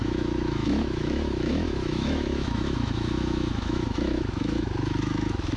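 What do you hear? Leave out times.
Husqvarna FE 501's single-cylinder four-stroke engine running under a rider on a trail, its pitch rising and falling again and again as the throttle is opened and rolled off.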